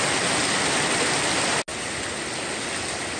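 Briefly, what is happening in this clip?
Steady rain falling on plants and grass, an even hiss.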